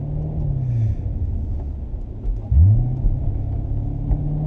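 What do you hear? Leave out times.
Corvette Stingray's LT1 V8 heard from inside the cabin, its revs climbing and dropping again and again as it pulls through the gears.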